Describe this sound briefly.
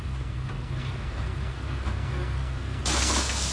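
Low, steady rumble of a boat running at sea, its 150 hp outboard and the hull on the water.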